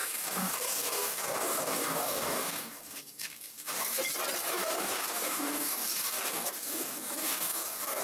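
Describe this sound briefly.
Pressure washer jet spraying water over the bare, rusted steel body shell of a 1965 VW Beetle.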